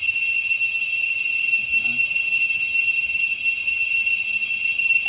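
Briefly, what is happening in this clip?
A steady, high-pitched drone from a chorus of insects, holding unbroken at one level.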